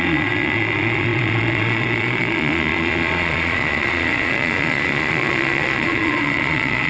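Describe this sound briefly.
A modified race car's engine running hard, heard from inside the cockpit at speed.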